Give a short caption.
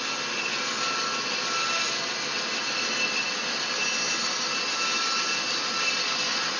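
Laguna 14|12 band saw running and cutting through a bark-covered applewood log, slicing a slab off its side.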